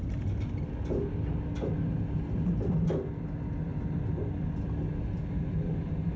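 A train running, heard from inside a carriage: a steady rumble with a low drone.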